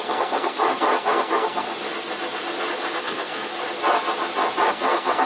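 Sandblast cabinet gun blasting worn, fine aluminum oxide grit onto a plastic taillight housing at reduced pressure, in the 50s psi. A steady, loud hiss of air and grit, rougher in places where it swells and eases.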